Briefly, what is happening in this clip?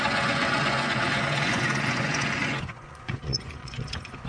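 Wood lathe spinning a cast epoxy duck-call blank while a 5/8-inch twist drill bit in the tailstock chuck bores into it.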